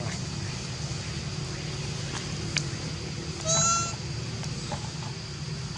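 One short, high-pitched squeal from a baby long-tailed macaque about three and a half seconds in, over a steady low rumble.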